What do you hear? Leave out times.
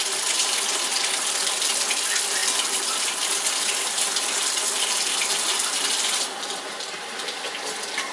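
Kitchen faucet running into a stainless steel sink, its stream splashing over hands rinsing a wet puppy.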